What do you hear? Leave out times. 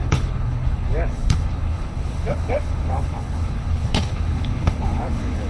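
Grass volleyball being played.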